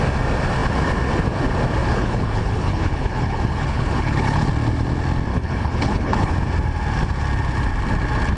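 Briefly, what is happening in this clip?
BMW R1200 GS boxer-twin engine running steadily under way, its note shifting slightly with the throttle, over a dense rush of wind.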